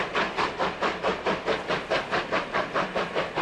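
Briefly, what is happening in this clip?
Steam locomotive exhaust chuffing as the engine starts away and picks up speed.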